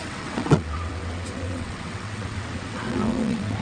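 A single sharp click of a small metal part or tool set down on the workbench about three-quarters of a second in, over a low motor hum that rises again near the end.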